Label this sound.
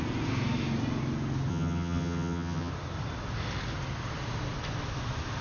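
traffic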